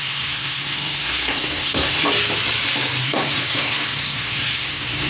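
Sliced onion sizzling as it fries in hot oil in a metal karahi, stirred with a spatula. A few sharp clinks of the spatula against the pan come about two and three and a half seconds in.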